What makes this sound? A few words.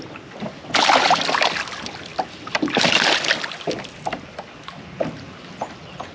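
water slosh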